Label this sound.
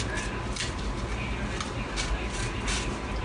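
scissors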